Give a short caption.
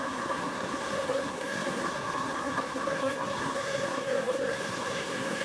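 Drone propellers and motors running with a steady high whine over a rushing of air, heard from the drone's own camera while it flies.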